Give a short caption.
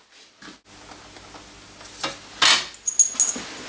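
Metalworking with hand tools at a bench vise: scrap metal parts clink and knock against the vise and tools.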